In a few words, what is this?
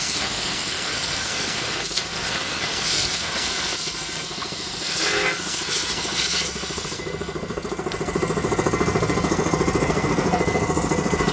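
air gun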